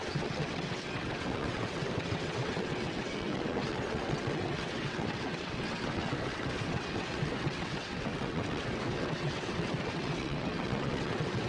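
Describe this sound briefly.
Passenger cars of a Norfolk Southern office car special train passing close at speed: a steady, loud rush of steel wheels on rail.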